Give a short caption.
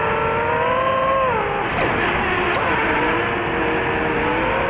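DJI FPV drone's motors and propellers whining steadily, the pitch shifting up and down with the throttle.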